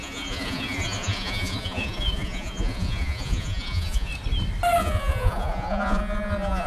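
Cow mooing: one drawn-out call starting about four and a half seconds in, sliding down in pitch. Birds chirp before it, over a low rumble.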